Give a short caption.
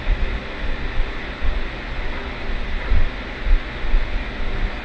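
Steady background noise: a low, uneven rumble under an even hiss, with no distinct events.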